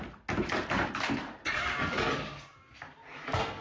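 Cats scuffling in a small bathroom: a rapid, irregular run of loud thuds and knocks that starts suddenly and dies down near the end.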